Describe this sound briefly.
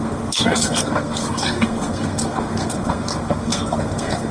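Raw-fingered peeling of cooked shrimp: scattered small clicks and crackles as the shell comes away.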